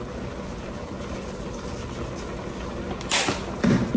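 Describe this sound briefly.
Kitchen handling noise.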